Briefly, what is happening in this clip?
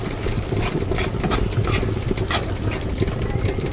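Tomato and oyster sauce sizzling and simmering in a pan.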